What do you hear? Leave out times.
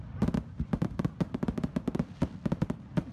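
Fireworks finale barrage.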